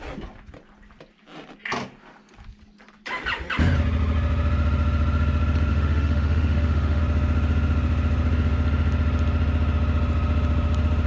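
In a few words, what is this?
motorcycle engine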